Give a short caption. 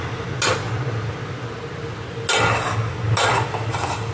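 A steel spoon clinking and scraping against the side of a metal pot as cooked rice is stirred and broken up: about six short, sharp clinks at uneven intervals, with soft scraping between them.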